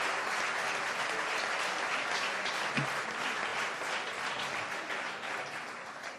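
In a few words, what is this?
audience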